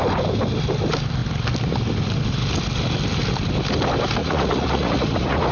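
Steady, heavy wind rumble on the microphone from travelling along an open road, with the low running of a vehicle engine underneath.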